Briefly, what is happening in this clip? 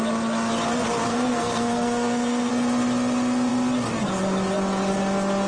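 Citroën Saxo rally car's engine at full throttle, heard inside the cockpit: the revs climb steadily in each gear.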